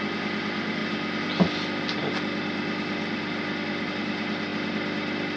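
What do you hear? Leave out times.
Wood lathe running steadily with a steady motor hum as a pen blank spins on the mandrel.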